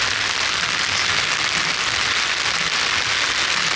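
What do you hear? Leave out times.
Rain falling steadily: an even, unbroken hiss of drops.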